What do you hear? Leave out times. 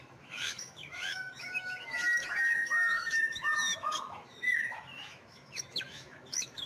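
Bali myna (Bali starling) calling.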